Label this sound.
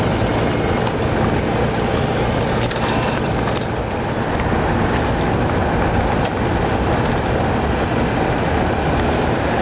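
engine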